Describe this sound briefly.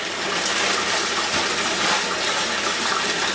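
Kitchen faucet running a steady thin stream of water into the sink basin.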